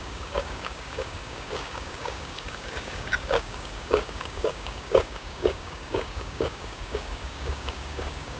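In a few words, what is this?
chewing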